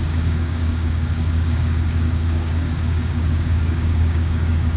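A steady low mechanical hum while the archer holds at full draw. At the very end comes the sharp snap of the compound bow being shot.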